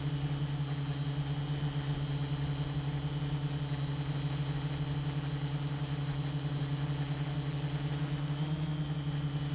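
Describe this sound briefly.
Tarot 680 Pro hexacopter's six electric motors and propellers running in a steady hover, a loud continuous hum whose pitch shifts slightly now and then as the drone adjusts.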